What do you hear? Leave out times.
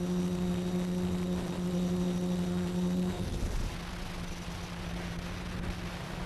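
Steady hum of the FPV aircraft's new electric motor and propeller, heard through its onboard camera.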